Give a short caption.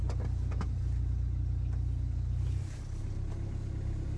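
Diesel engine of a Sherp all-terrain vehicle running under load, heard from inside the cabin as a steady low drone.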